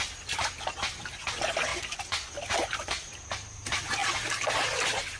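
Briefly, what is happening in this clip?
Irregular splashing and sloshing in shallow muddy water as hands grope for and grab fish, with a large fish thrashing in the water.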